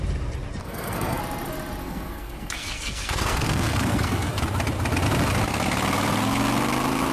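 An engine running, with an abrupt change about three seconds in where it gets louder, then a rev with rising pitch around six and a half seconds in.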